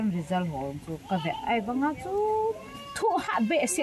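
A woman speaking at length in a steady conversational voice, getting louder and more emphatic near the end.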